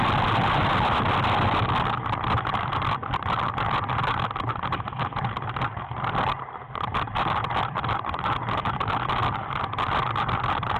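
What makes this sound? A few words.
wind noise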